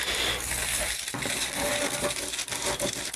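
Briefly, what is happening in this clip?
Scissors cutting through sheets of tracing paper, with the thin paper crinkling and rustling as it is handled and turned.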